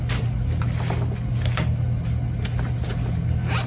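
Zipper on a pocket of a nylon tactical backpack being pulled in several short rasps, over a steady low hum.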